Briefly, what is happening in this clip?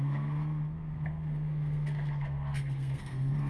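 In-cabin sound of a Honda Brio race car's 1.2-litre L12B i-VTEC four-cylinder engine, through an aftermarket racing exhaust, running at steady mid revs.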